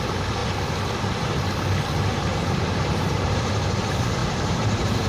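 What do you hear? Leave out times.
Cicadas buzzing in a steady, harsh continuous drone.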